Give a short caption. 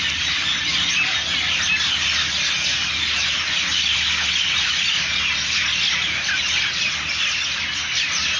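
A dense, steady outdoor chorus of many birds chirping and twittering at once.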